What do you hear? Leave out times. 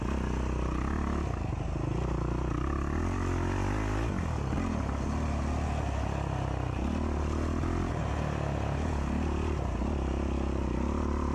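A racing ATV's engine revving up and down with the throttle over a twisting dirt trail.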